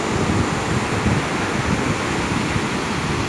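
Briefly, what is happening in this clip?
Ocean surf breaking and washing up a sandy beach, a steady rush of waves, with wind buffeting the microphone.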